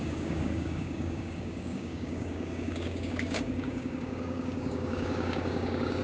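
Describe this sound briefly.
Passenger train carriages rolling past on the adjacent track, wheels clattering over the rails, over the steady running of a diesel locomotive engine.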